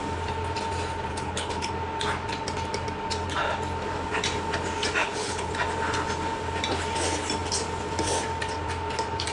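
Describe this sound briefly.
Eating utensils clicking and clinking against bowls and dishes as a meal is eaten, in scattered light taps, over a faint steady tone.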